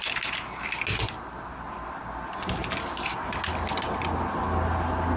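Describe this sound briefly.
Small clicks and knocks of diecast toy cars being handled.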